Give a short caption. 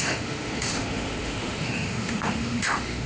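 A metal utensil clanking and scraping against a wok as noodles are tossed and stirred, about half a dozen irregular strikes over a steady soft sizzle of the pan.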